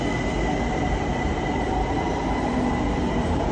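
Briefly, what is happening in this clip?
BTS Skytrain electric train running at an elevated station platform: a steady rumble of wheels on rail.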